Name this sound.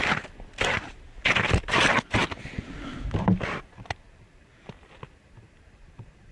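footsteps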